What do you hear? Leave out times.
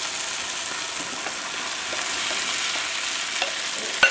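Green peas sizzling in a little oil in a nonstick frying pan as spiced mashed potato is tipped in and stirred with a spoon, a steady frying hiss.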